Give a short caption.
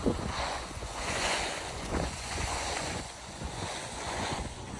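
Skis sliding and scraping over packed snow through a run of turns.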